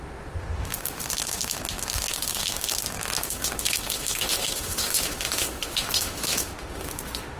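Red wine poured out of a wine glass, splashing and dripping in a thin stream. It starts about a second in and stops shortly before the end.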